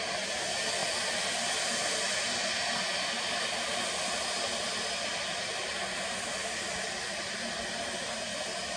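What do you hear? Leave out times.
Airbus A320neo jet engines running at low thrust as the airliner taxis on the runway: a steady rushing noise with a high whine of several steady tones.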